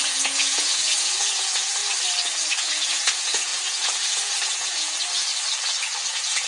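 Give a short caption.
Chopped onion sizzling and crackling steadily in hot mustard oil in a metal kadhai, stirred with a metal spoon.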